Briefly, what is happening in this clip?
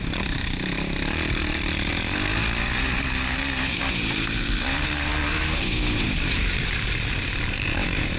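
Sport quad engine revving up and falling back again and again as the rider accelerates and shifts along a dirt track.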